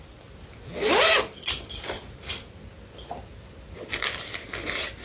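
A zipper on a fabric project pouch being pulled open in one quick stroke about half a second in, followed by faint handling rustles and clicks.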